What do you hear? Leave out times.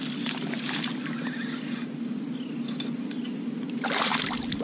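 Steady electric hum of a kayak's bow-mounted trolling motor running.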